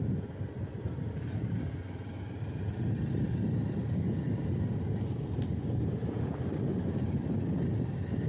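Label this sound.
vehicle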